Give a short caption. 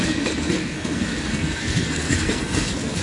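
Freight train cars rolling past: a steady rumble of steel wheels on rail with clickety-clack and scattered clicks and clanks.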